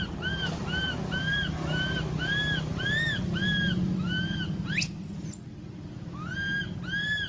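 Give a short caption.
Baby macaque crying.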